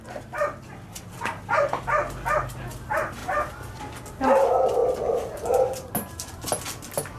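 A dog barking repeatedly in short barks, with a longer, rougher bark about four and a half seconds in.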